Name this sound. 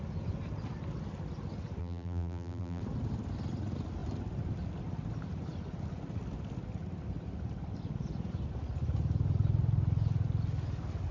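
engine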